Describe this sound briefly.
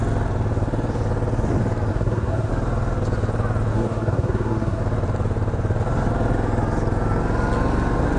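ATV engine running under way, its pitch shifting with the throttle.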